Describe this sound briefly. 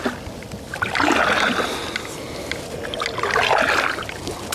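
Kayak paddle strokes.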